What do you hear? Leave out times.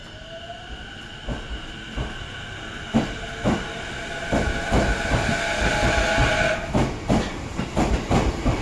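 JR East E233-series electric train pulling away.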